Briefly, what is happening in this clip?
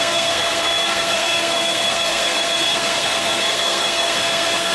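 Electric hand mixer running steadily with a whine, its beaters whipping matcha, sugar and hot water into a thick dalgona foam.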